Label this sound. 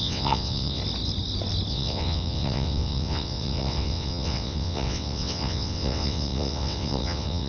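insects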